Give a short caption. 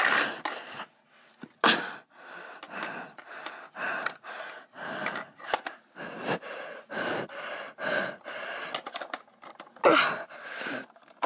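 Breathing close to the microphone in irregular puffs, with a few sharp plastic clicks from handling a Nerf blaster and its magazine.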